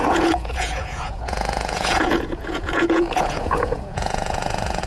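Rustling and scraping of leaves and branches against the player's gear and rifle, with footsteps, while pushing through thick undergrowth, in several loud irregular bursts.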